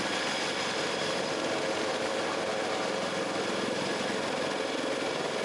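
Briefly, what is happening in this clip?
Sikorsky CH-53K King Stallion heavy-lift helicopter running on the ground with its rotors turning.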